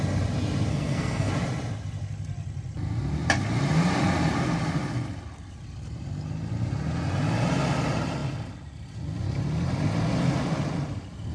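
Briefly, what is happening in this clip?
Toyota FJ Cruiser's V6 engine under hard throttle, its tires spinning and churning through deep mud.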